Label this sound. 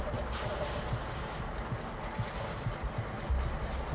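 truck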